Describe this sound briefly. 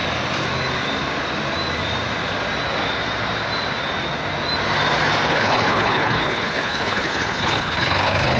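Road traffic: vehicles passing one after another, each a swell of noise that rises and fades.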